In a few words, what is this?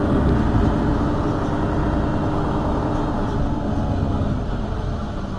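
bus engine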